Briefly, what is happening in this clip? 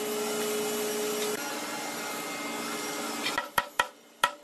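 Large red hardwood boards being handled and fitted together, giving scattered wooden knocks over a steady hum of several tones.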